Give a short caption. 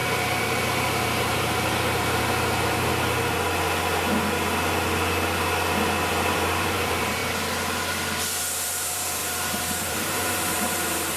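Tormach 1100 CNC mill spindle running with a small end mill cutting an aluminium part on the rotary fourth axis: a steady spindle whine made of several held tones over a spray hiss.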